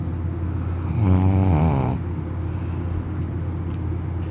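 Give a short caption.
A man snoring in deep sleep.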